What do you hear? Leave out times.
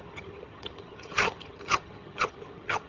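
A person biting into a crisp raw vegetable.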